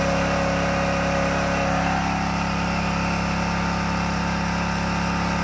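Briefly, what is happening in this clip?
Small portable generator's engine running at a steady speed, with a continuous hum.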